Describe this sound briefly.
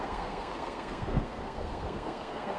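Steady rush of moving water.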